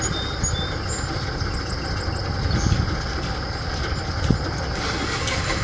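Wheel loader's diesel engine running steadily, a low rumble.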